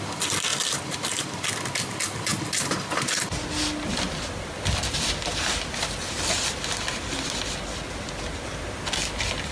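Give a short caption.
Baking paper crinkling and crackling under fingertips as soft pizza dough is pressed and spread out on it.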